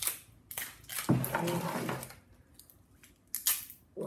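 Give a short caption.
Small plastic toy wrappers crinkling and crackling as they are handled and torn open, in irregular runs of short, sharp crackles.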